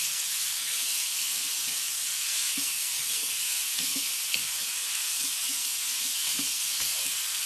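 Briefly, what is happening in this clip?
Masala mango pickle mixture sizzling steadily in a pan while it is stirred, with scattered knocks of the utensil against the pan.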